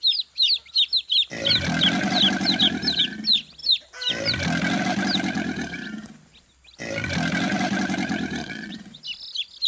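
Chicks peeping in quick, falling chirps, then three loud, raspy monitor lizard hisses of about two seconds each, with short gaps between them and the chick peeps carrying on underneath. It is a lure recording meant to draw monitor lizards.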